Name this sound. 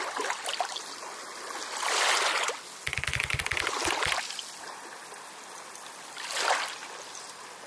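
water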